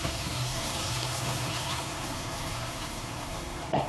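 Half a glass of water being poured steadily into a hot pan of chicken curry masala to make the gravy. A sharp knock comes just before the end.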